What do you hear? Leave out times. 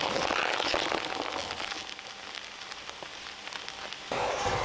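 Shredder crunching a Minion toy: a dense run of cracks and snaps.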